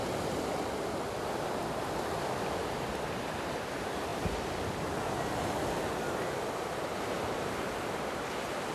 Yilan County, Taiwan - the waves
Sound of the waves, In the beach, Hot weather
Zoom H6 MS+ Rode NT4